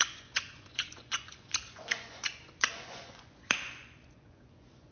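Open-mouthed chewing: a run of sharp, wet lip smacks about three a second, ending with one louder smack a little before the four-second mark.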